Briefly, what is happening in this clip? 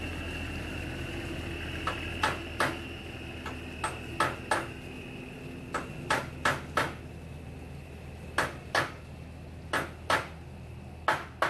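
Irregular sharp knocks on a wooden door frame, many of them coming two at a time, like light hammer taps.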